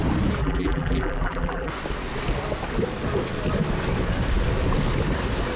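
Wind buffeting the microphone over water rushing and splashing around a sailing yacht under way on its engine, with irregular short splashes throughout.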